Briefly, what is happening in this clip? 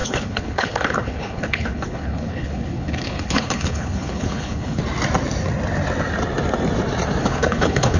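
Skateboards rolling over stone paving with a steady rumble, broken by sharp clacks of boards hitting the ground from tricks and landings.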